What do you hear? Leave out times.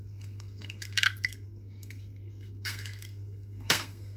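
Eggs being cracked into a glass bowl: sharp taps and crunches of eggshell breaking, several times, with the shells scrunched as they are pulled apart.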